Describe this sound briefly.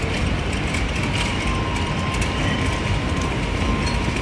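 Automated car-parking machinery running: a steady mechanical rumble with a faint high whine, plus scattered squeaks and clicks.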